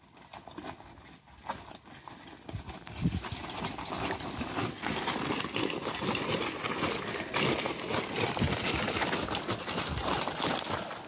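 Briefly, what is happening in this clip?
Recumbent trike with 26- and 29-inch wheels rolling over a loose rocky track, its tyres crunching and clattering on the stones in a dense run of small knocks.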